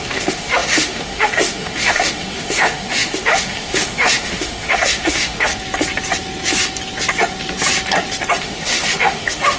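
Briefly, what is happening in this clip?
Eight-day-old Australian Shepherd puppies suckling at their mother.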